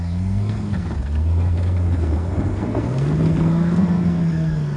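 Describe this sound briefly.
Mahindra Thar's engine working under load as the 4x4 pushes through deep sand ruts.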